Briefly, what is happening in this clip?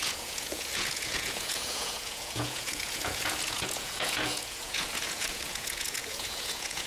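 Thin plastic UMAi dry-aging bag crinkling and crackling as it is handled with a beef loin inside and its open end is smoothed flat.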